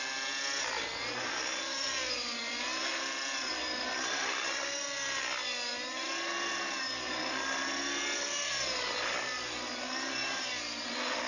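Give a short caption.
Aeolus 50 nitro RC helicopter's glow engine running.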